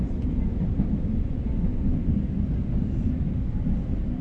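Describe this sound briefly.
Manila LRT Line 1 train car heard from inside while running, a steady low rumble of wheels on rails and running gear, as the train pulls into a station.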